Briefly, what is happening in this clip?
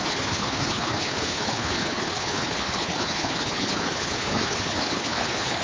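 Flooded mountain river rushing and churning over boulders: a loud, steady roar of fast floodwater.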